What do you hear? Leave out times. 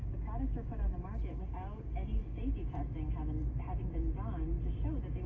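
Steady low rumble of a car driving on a winding road, heard from inside the cabin, with indistinct voices over it.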